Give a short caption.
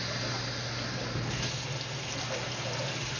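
Faucet running a steady stream of water into a bathroom sink, splashing in the basin.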